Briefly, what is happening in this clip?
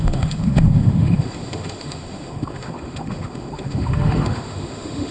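A scuba diver breathing through a regulator underwater.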